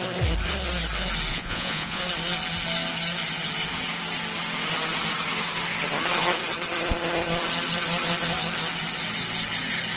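Handheld electric rotary grinder with a small burr bit running at high speed, grinding out the aluminium port of a Yamaha Jupiter Z cylinder head: a steady whine as the bit cuts.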